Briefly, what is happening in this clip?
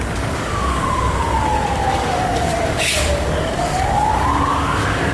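Emergency vehicle siren wailing.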